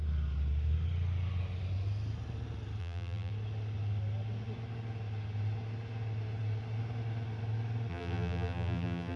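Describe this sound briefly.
Diesel truck engine running under heavy load up a steep grade, a steady low drone.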